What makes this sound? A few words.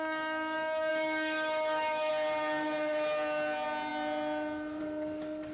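freight train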